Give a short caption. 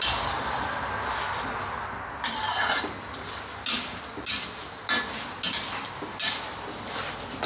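Metal spatula scraping and clanking against a steel wok while soy-sauce rice noodles are stir-fried, over a steady sizzle.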